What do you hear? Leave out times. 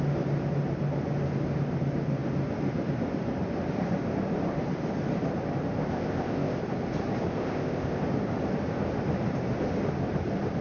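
2007 Siemens subway car with GE traction motors running on the MBTA Blue Line, heard from inside the car: a steady rumble of wheels on the rails.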